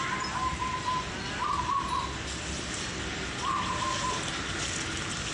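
A faint bird call: one long, steady whistled note of about two seconds, then two shorter wavering notes at about one and a half and three and a half seconds in.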